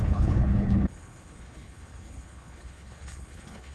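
A loud, steady rumble with a low hum inside a car cuts off abruptly about a second in. After that, insects keep up a faint, steady, high-pitched trill.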